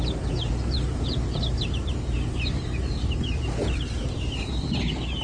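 A brood of chicks peeping: many short, high cheeps that slide down in pitch, several a second, faint over a low steady hum. The sound cuts off abruptly near the end.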